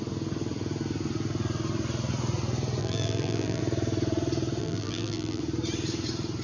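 A small engine running steadily, growing louder to a peak about three and a half seconds in and then easing off, as if passing by.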